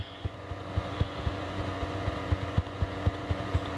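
A steady low mechanical hum with a faint held tone, broken by scattered faint low knocks.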